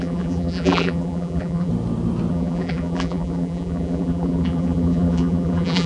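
A steady low hum with scattered faint ticks and clicks, and one short louder sound about a second in.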